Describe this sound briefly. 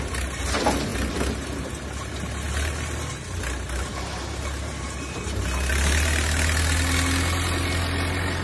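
Backhoe loader's diesel engine running under load as it scoops, lifts and tips its front bucket.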